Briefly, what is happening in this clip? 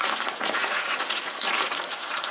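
Thick red tteokbokki sauce bubbling at a simmer around whole long rice cakes.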